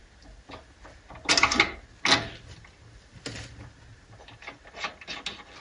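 Aluminium slide-lock block with a brass strip pushed by hand along an oiled mini lathe way: several short metal scrapes, then a few light clicks near the end.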